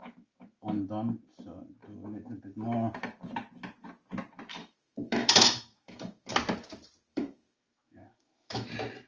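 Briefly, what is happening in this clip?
Mostly a man talking, with a few sharp clicks and knocks from plastic fridge parts being handled as the damper cover is worked loose.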